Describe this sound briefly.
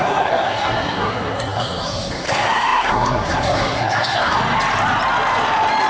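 Live game sound in a school gymnasium: a basketball bouncing on the hardwood floor amid shouts and chatter from players and spectators, echoing in the hall.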